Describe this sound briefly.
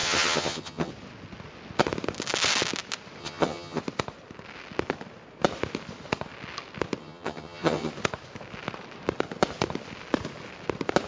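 Sky Painter Big Foot 500-gram, 20-shot cake firework going off.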